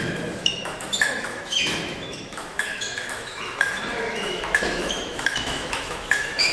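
Table tennis ball being struck back and forth by bats and bouncing on the table in a rally. It makes a steady run of sharp, ringing clicks, about two a second.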